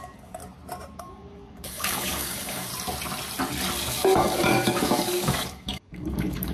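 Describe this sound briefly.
Kitchen tap water running into a stainless steel sink as vegetables are rinsed in mesh strainers, in several stretches with quieter gaps between. Clinks and knocks of the metal strainers against the sink come throughout.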